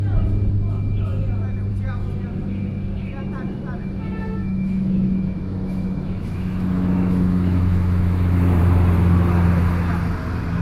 招寶宮, Su'ao Township 岳明里 - In the temple plaza
In the temple plaza, Hot weather, Traffic Sound, Birdsong sound, Small village
28 July 2014, ~17:00